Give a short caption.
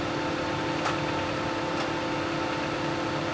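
Inside the cabin of an Airbus A380 at takeoff and initial climb: the steady rush of its Rolls-Royce Trent 900 engines at takeoff power and of air along the fuselage.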